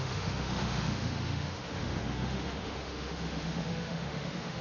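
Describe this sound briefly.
A motor vehicle drives past on the wet road.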